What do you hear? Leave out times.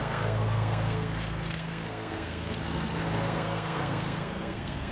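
Walk-behind rotary lawn mower's engine running steadily as it is pushed across the lawn, cutting grass.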